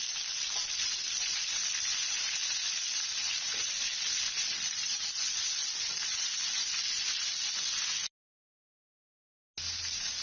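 Chopped onion and capsicum sizzling in hot oil in a kadhai while being stirred with a slotted metal spatula: a steady frying hiss. It cuts out to complete silence for about a second and a half near the end, then resumes a little quieter.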